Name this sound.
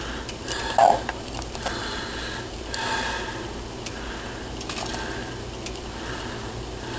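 burp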